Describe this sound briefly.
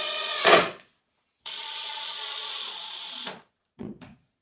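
Cordless drill-driver driving screws through a steel ball-bearing drawer slide into a plywood cabinet side. The motor whines in two runs, the first rising and ending in a sharp crack as the screw seats.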